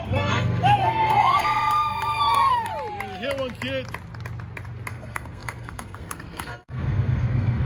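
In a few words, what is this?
bat hit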